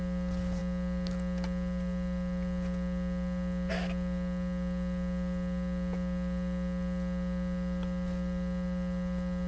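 Steady electrical mains hum in the audio feed: one unchanging low buzzing tone with a stack of higher overtones. A few faint short sounds come through under it, the clearest about three and a half seconds in.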